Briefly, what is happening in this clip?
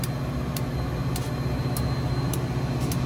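A Metra EMD F40PH diesel locomotive standing at the platform with its engine running. It makes a loud, steady low drone with a few faint steady tones above it.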